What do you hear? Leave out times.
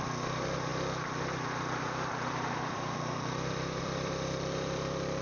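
Small engine of a motorized ride-on cooler running steadily under load as it tows a rider on an electric bike, with a thin whine above the engine note.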